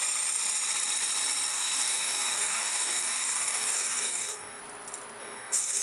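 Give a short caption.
A turning tool cuts into a spinning sumac blank on a wood lathe during rough turning of a sphere, making a steady scraping cut.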